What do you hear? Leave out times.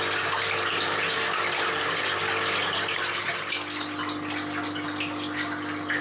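Water rushing and splashing through a small LEGO water turbine as it spins its generator.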